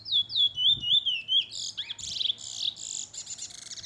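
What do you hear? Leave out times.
Caged bullfinch (a Caribbean seed finch) singing.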